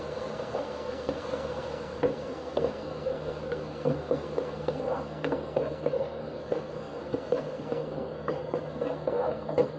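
Chopped tomato, onion and garlic sizzling in oil in a nonstick pan while a plastic spatula stirs them, scraping and tapping the pan at irregular intervals. A steady low hum runs underneath.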